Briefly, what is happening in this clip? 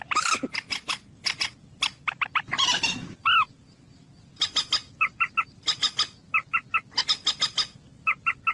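Common moorhen calls.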